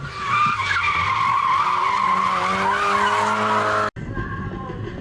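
Rally car cornering hard on tarmac: loud tyre squeal wavering in pitch as it slides through the bend, with the engine revving up underneath. The sound cuts off abruptly about four seconds in.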